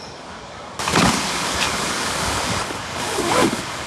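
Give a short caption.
Handling of a nylon daypack.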